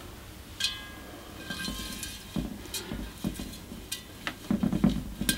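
Tall glass vase clinking with a brief ringing tone as it is knocked about a second in, then soft dull knocks and rustling as a hand presses moss into the bottom of the glass.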